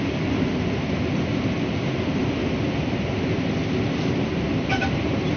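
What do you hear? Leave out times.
Corn combine harvester running steadily while harvesting, its header taking in rows of dry corn stalks: a constant, even machine noise.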